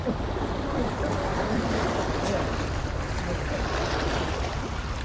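Sea waves washing against shoreline rocks, with wind rumbling on the microphone. It is a steady noise without a break.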